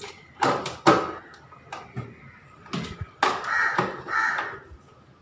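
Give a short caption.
Irregular sharp clicks and knocks as wires and plastic circuit breakers are handled in an electrical distribution board.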